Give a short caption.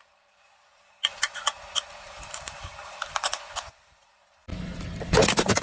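A car tyre rolling over and crushing small objects, in two separate bursts of rapid cracking and snapping.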